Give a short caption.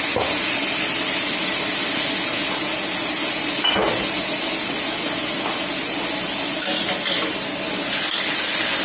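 Fish pieces sizzling in oil in a steel wok, with a metal spatula scraping and knocking against the pan as they are stirred.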